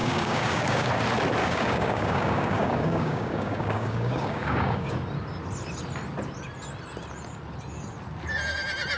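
A Jeep Grand Cherokee SUV drives by over gravel, its tyre crunch and engine noise loud at first and then fading over a few seconds. Near the end a horse gives a short whinny.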